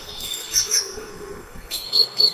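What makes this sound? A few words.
songbird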